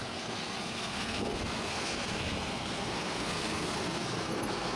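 Steady wind rushing over the microphone of a moving bicycle, mixed with the hiss of tyres on a wet road, growing a little louder after about a second.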